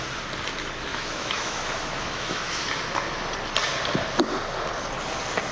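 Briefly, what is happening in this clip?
Ice hockey skates scraping and carving on the ice, with sticks and puck clacking.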